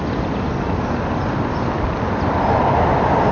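Steady outdoor background noise, a hiss with no distinct events, getting louder about two and a half seconds in.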